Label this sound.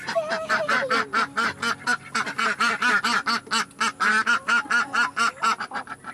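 duck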